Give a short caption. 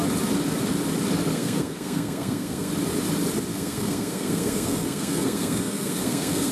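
Passenger train running steadily at speed, heard from an open carriage window: a continuous rumble of wheels on the rails with air rushing past.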